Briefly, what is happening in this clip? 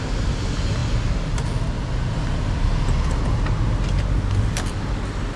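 Steady low outdoor rumble.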